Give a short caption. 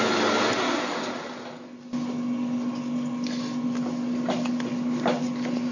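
Tool post grinder running a silicon carbide wheel through a light finishing pass on an R8 tool shank turning in the lathe: a loud, steady motor hum with a high hiss.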